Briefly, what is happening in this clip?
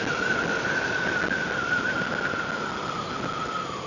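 Honda Click 125i scooter on the move.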